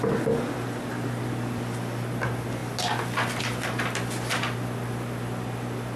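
Kitchenware being handled: a blender jar knocks down hard about half a second in, then a quick run of seven or eight light clinks and clicks as a clear bowl and the jar are moved about. A low steady hum runs underneath.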